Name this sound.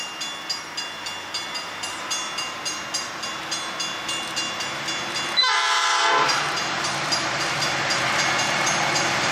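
train horn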